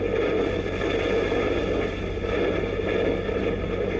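Rough, steady scraping and rushing noise of a jet airliner skidding on its belly through sand, easing off slightly near the end.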